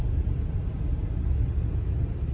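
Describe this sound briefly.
Low rumble of a car's engine and tyres heard from inside the cabin while driving slowly.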